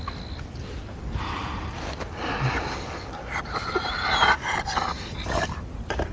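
Injured wolf breathing hard through its open mouth, in uneven, breathy pants.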